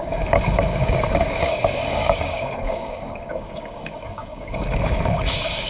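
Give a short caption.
Scuba diver breathing through a regulator underwater.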